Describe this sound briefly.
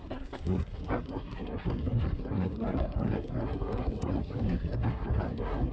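Action camera strapped to a running Siberian Husky.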